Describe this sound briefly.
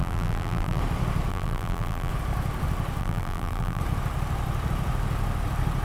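Triumph Thruxton R's 1200 cc parallel-twin engine running steadily as the motorcycle rides along, mixed with heavy low wind rumble on the microphone.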